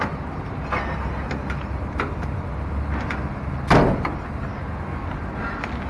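Car door shut with a single loud slam about four seconds in, after a few light clicks and knocks of handling the door.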